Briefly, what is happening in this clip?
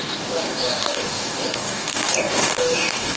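Small birds chirping in short up-and-down calls, in two spells, over footsteps and sharp cracks of twigs on a dry forest floor.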